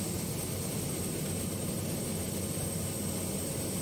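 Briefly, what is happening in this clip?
Single-engine propeller plane's engine and propeller droning steadily, heard inside the cockpit, with a thin high whine over it, as the plane descends on approach to land.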